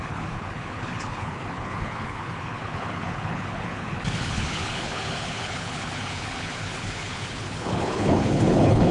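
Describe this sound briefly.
Thunderstorm: a steady hiss of rain.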